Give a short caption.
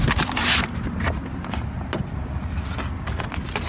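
Handling noise on a handheld phone microphone: quiet rustling and scattered clicks over a faint low wind rumble.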